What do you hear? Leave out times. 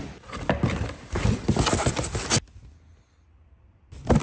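Cardboard shipping box being opened by hand.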